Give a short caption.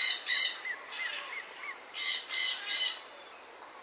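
Rainforest bird chorus: assorted whistles, chirps and gliding calls from several birds, over a steady high-pitched drone.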